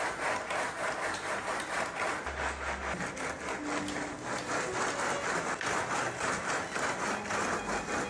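Sugar-coated puffed rice balls rolling and rubbing in a split-bamboo trough as it is rocked back and forth by hand, a steady rhythmic rattling rasp of many quick strokes.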